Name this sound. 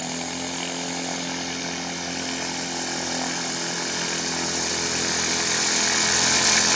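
propeller motor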